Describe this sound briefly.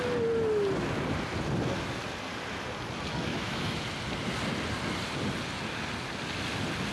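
Wind buffeting the microphone over a steady outdoor hiss, in irregular low gusts.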